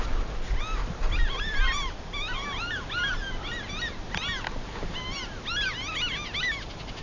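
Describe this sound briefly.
Geese honking.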